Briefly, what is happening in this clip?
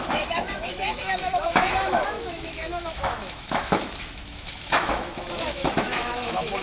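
A building burning.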